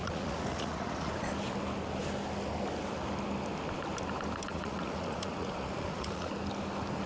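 Steady rush of shallow river current flowing around a wading angler, with a quick run of faint ticks about four seconds in.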